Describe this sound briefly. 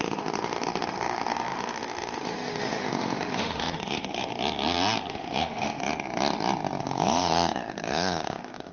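Small two-stroke 23cc Japanese grass-trimmer engine driving a homemade radio-controlled boat at high revs, its buzzing pitch rising and falling again and again with the throttle and as the boat speeds past and away.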